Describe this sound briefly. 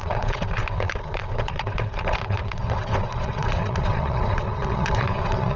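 Cyclocross bike ridden over rough ground.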